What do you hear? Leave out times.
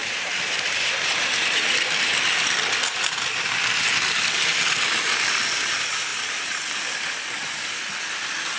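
Several Plarail battery-powered toy trains running on plastic track: a steady whirr of small motors and gears with wheels rattling on the rails, and a few sharp clicks.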